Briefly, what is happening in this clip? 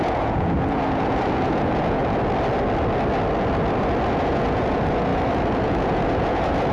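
Motorcycle cruising at steady highway speed: the engine runs evenly under a dense, loud rush of wind on the mounted camera's microphone.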